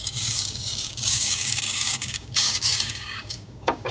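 A sheet of paper wiped along a steel knife blade to clean it: a long rustling scrape, then a second, shorter one near the end, over a steady low hum.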